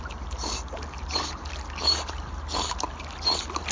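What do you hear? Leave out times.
Black Labrador swimming with a stick in its mouth.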